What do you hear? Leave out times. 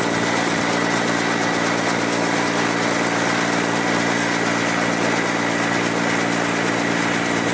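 Bell 47 helicopter's piston engine and rotors running steadily: an even drone with a thin high whine over it.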